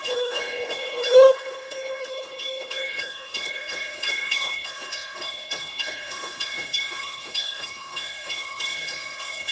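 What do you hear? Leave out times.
Level-crossing warning bell ringing over and over at an even pace.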